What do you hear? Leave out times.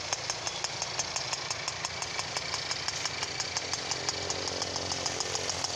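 Yamaha V-series two-stroke single-cylinder moped engine running at idle, a steady, even pulse of exhaust beats.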